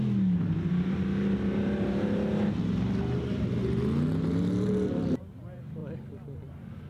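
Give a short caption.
Ferrari 250 Testa Rossa's V12 engine revving up and down as the car powerslides on ice.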